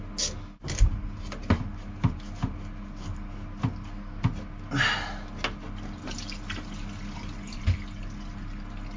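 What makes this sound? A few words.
knocks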